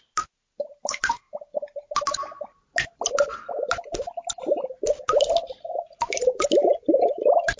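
Water drops plopping one after another, with bubbling that starts about a second in and grows busier and louder over the second half.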